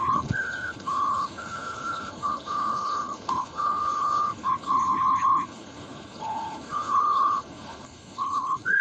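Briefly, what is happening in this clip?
A person whistling a tune.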